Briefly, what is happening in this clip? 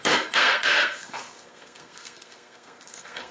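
Claw hammer tapping on a sheet of wood veneer freshly laid in glue.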